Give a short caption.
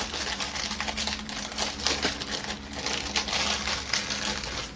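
Handling noise as a watch is picked up and turned over in the hands on paper.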